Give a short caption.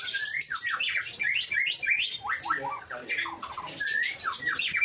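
Caged lovebirds calling.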